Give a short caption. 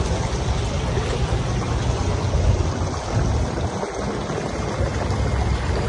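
Water from a stacked-stone waterfall feature spilling steadily into a swimming pool.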